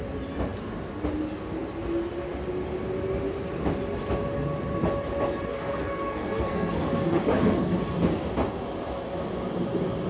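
JR 105 series electric multiple unit pulling away from the platform, its motor whine rising slowly in pitch as it gathers speed over a steady rumble. In the second half come scattered clicks and knocks of the wheels over rail joints.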